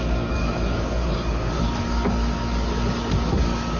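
Hands rubbing and lathering a wet, soapy dog's coat in a utility sink, with a few light knocks, over a steady mechanical hum.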